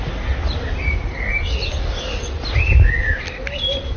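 Small birds chirping, several short call notes one after another, over a low background rumble.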